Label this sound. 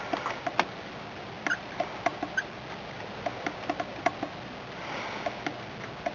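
hand tool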